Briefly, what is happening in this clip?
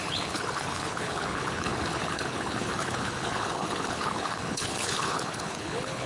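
Fish curry bubbling in a metal pot over a wood fire, a steady simmer.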